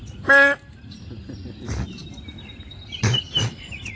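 Birds chirping over low outdoor background noise, with one short, loud pitched call about half a second in and a few sharp knocks later on.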